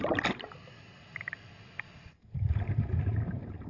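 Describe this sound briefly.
Diver breathing underwater through a scuba regulator.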